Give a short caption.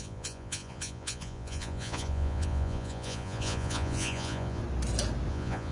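Metal lids, cast-iron pans and utensils clinking and tapping at a street pancake stall.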